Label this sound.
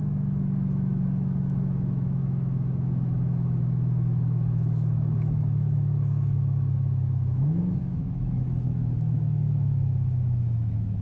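car engine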